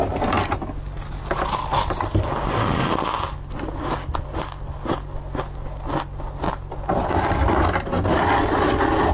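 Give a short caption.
Crushed ice being chewed and crunched, a dense run of sharp, crackly crunches.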